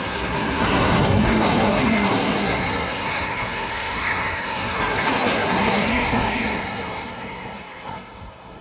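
Hankyu electric train passing by. It rises quickly to its loudest about a second in, swells again around six seconds, then fades away near the end.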